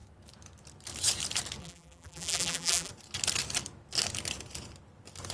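Foil wrapper of a Topps Chrome Jumbo baseball card pack crinkling and tearing open in a handful of short bursts.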